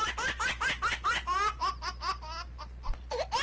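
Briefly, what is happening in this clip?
High-pitched laughing: a long run of quick, repeated laughs starting a moment in, over a steady low hum.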